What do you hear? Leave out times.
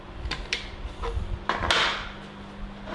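Hands handling gear on a steel welding table.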